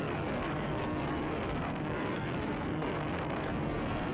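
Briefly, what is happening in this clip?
Motorcycle engine running at steady highway speed, heavily buffeted by wind on the microphone.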